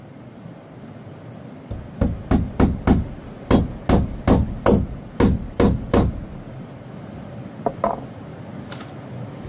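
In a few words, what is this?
hammer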